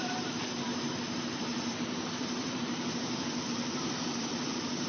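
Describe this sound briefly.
Steady outdoor background noise: an even low hum with a high, constant hiss above it, unchanging throughout. No distinct monkey calls stand out.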